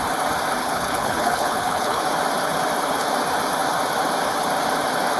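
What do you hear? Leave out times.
Ford Explorer patrol SUV's engine idling steadily under an even hiss.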